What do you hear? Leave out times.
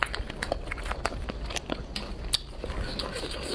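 Close-up chewing and biting of chewy barbecue-flavoured grilled gluten snack strips, a run of irregular wet clicks, with the crinkle of the plastic snack packet being handled.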